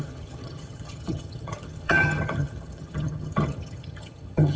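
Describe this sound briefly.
Wooden spatula stirring chopped onion, tomato and spices in a stainless steel pan, knocking and scraping against the pan's side several times.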